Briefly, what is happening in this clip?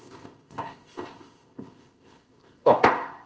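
Silicone soap loaf molds being set down on a wooden worktable: a few light knocks.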